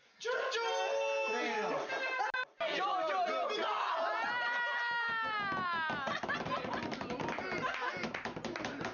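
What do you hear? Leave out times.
A group of men's voices raised together in a loud chant around a table.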